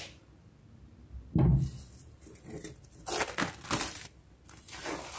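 A glass bowl set down with a thump, followed by plastic cling film being peeled off the bowl, crinkling in two spells.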